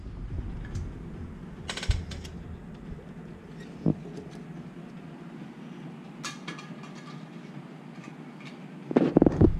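A small dog scrabbling about on a tile floor, its claws giving scattered clicks and scuffs over a steady background hum, with a louder flurry of knocks and scuffles near the end.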